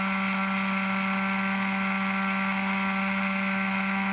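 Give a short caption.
ASP 61 two-stroke glow engine of an RC plane running at high throttle, heard up close from just behind it.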